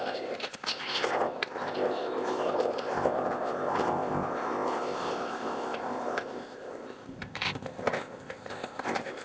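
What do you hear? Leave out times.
Skateboard wheels rolling on concrete and asphalt, broken by many sharp clacks of the board popping, hitting ledges and landing.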